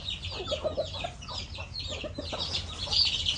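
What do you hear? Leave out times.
Chickens calling.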